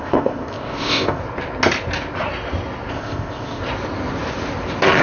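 A few light clicks and knocks as a CPU water block is handled and set down on a desk, with a brief louder rustle near the end.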